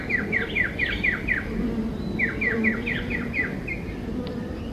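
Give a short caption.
Honey bees buzzing steadily as they forage among flowers, a continuous low hum.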